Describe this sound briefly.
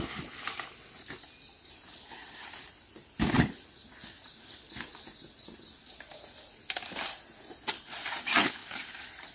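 Leaves and grass rustling, with scattered snaps and knocks as green bananas are handled and packed into a woven bamboo basket.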